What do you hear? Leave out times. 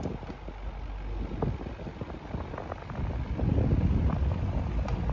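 Universal 18-inch wall fan running.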